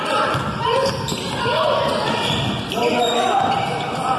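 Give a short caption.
A basketball being dribbled and bouncing on a hardwood gym floor during a game, under players and spectators calling out across the court.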